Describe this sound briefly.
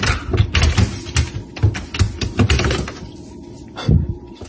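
A puppy's claws tapping and scratching at the plastic front of an open freezer drawer as it paws at it, in quick irregular clusters of clicks with short pauses between them.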